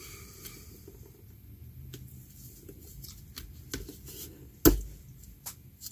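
Gloved hands pulling a fibrous cloth rag out of the blade chamber of a Sanicompact macerator, the rag that has been binding the blade. Soft rubbing and small clicks, with a lighter knock about four seconds in and one sharp knock just before five seconds.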